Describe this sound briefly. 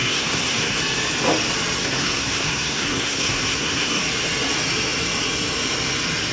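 Compressed carbon dioxide gas hissing steadily from a hose into a lidded glass tank, filling a rat euthanasia chamber with CO2. The hiss comes on suddenly and holds steady.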